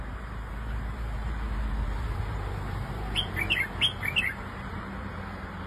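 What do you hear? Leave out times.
Red-whiskered bulbul singing.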